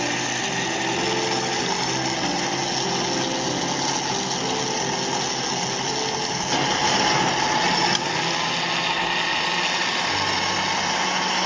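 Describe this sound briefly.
Electric blender motor running steadily, its blade puréeing strawberries with water into juice.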